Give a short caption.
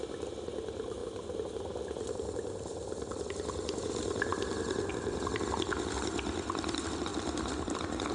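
Water bubbling and gurgling steadily in a large round glass flask as air or smoke is drawn through it by mouth, as in a homemade water pipe, with many small bubble pops.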